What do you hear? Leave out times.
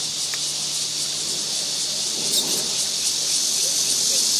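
Ching Yee CY50 power tiller's small engine running steadily at a distance while it ridges soil between crop rows, heard as a low hum under a steady high hiss.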